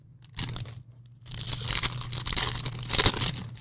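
Trading-card pack wrappers being torn open and crinkled: a short rustle, then about two seconds of continuous tearing and crinkling.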